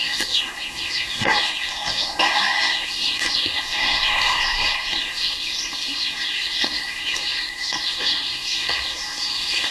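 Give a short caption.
Kitchen knife cutting an onion on a bamboo cutting board: sharp knocks of the blade striking the board, a few early on.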